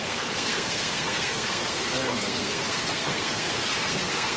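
Hail and heavy rain pelting down in a dense, steady, unbroken noise, with a faint voice about halfway through.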